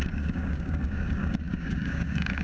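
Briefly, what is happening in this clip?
Steady wind rumble on a bike-mounted action camera's microphone as a mountain bike descends fast over a rocky dirt trail. Many small clicks and rattles come from the bike and its knobby tyres jolting over the stones.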